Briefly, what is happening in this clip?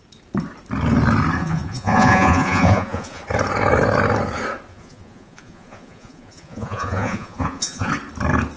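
Dogs growling as they tug at a rope toy in play.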